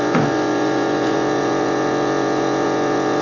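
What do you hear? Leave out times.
A small 12-volt electric air pump running steadily with a constant buzzing drone as it inflates a snow tube.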